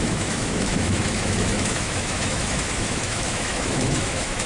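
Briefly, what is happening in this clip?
Heavy, steady rain with low rolling thunder rumbles that swell up several times.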